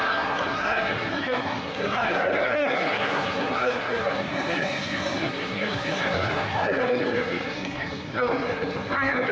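Voices calling out and talking across an indoor sports hall, over the steady background noise of the hall, with the loudest calls near the start, around two and a half seconds in and near the end.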